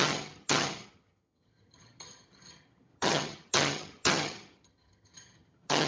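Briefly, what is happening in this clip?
Hammer blows ringing on a steel pin, driving it down through a sander part held in a bench vise.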